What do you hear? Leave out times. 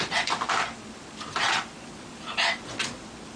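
A Bichon and a Maltese play-wrestling on a hardwood floor.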